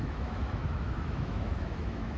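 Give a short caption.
Steady road traffic on a busy city avenue: cars and buses driving past.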